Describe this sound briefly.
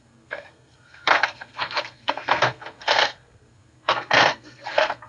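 Fire alarm devices clattering and knocking against each other and a plastic crate as it is rummaged through, in irregular bursts of clicks and clunks.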